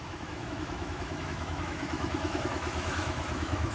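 A low, fast-pulsing engine rumble, like an engine idling, growing louder toward the end.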